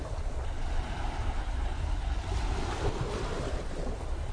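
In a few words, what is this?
ocean waves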